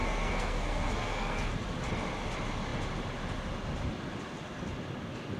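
DB Class 212 (V 100) diesel-hydraulic locomotive running light and moving away, its diesel engine and wheels on the rails growing gradually fainter. A high steady whine fades out about one and a half seconds in.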